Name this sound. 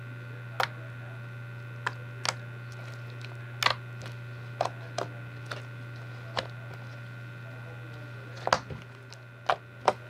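slime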